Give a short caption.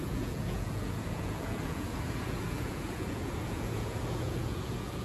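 City street traffic: buses and cars passing on a busy road, a steady low rumble.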